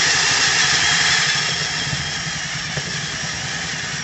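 Electric drill running under load, boring a hole through a metal plate; its level eases slightly about one and a half seconds in as it is worked gently.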